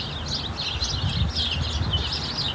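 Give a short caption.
Small birds chirping continuously, a rapid unbroken stream of short, high chirps, over a faint low background rumble.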